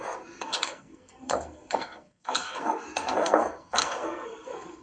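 A metal spoon stirring semolina, curd and spices in a glass bowl: irregular soft scrapes and taps of the spoon against the glass, a second or so apart.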